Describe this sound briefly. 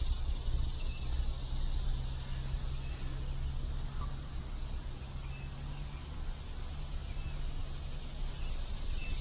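Steady high-pitched chorus of insects, with a steady low rumble underneath and a few faint chirps.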